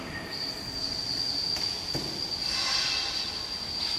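BKT-60T helical-gear pipe welding turning roll running, giving a steady high-pitched whine that grows stronger about half a second in and is loudest around the middle, with a few faint knocks.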